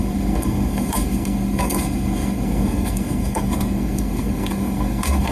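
A handful of light, sharp clicks from fingers working the spring-loaded retaining clips of a laptop-style memory slot, pushing them aside to release the RAM stick; the sharpest click comes about a second in.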